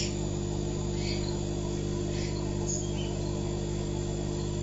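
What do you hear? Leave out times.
Steady low hum of aquarium equipment.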